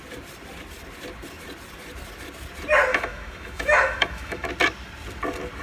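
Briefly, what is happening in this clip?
Hand working at the inside of an old wooden drawer front to take off its handles.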